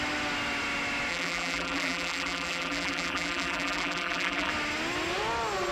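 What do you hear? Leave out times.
FPV racing quadcopter's electric motors and propellers, recorded by the camera on the drone.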